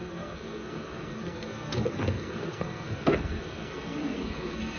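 Plastic supplement tubs being picked up and moved about on a kitchen counter: a few light knocks, about two seconds in and again a second later, over a steady low hum.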